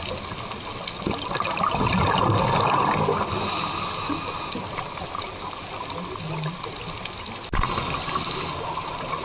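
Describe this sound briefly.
Underwater, a scuba diver's exhaled bubbles from the regulator.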